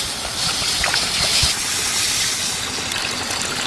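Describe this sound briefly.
Rice being washed by hand in a metal basin of water.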